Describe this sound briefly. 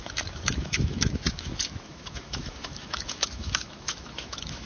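Golden snub-nosed monkey chewing and smacking on a piece of baked sweet potato close to the microphone: a steady stream of small wet clicks.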